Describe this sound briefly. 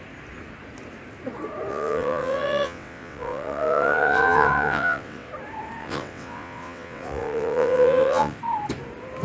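Brown hens calling: three drawn-out calls whose pitch bends up and down.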